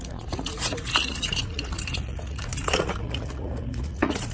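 Hands working open sealed cardboard trading-card boxes, with short scratchy crinkles of plastic wrap and cardboard and the clink of a bunch of keys used to cut the seal.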